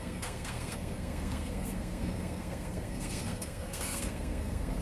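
Steady low rumble of the watermelon lorry's engine running, with a few short rattles and scrapes on top, the longest about three and four seconds in.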